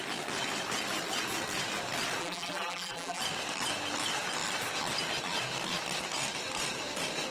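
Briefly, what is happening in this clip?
Many washboards scraped at once by a crowd of diners: a dense, continuous rasping clatter of many short strokes.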